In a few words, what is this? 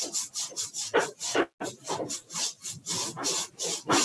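rasping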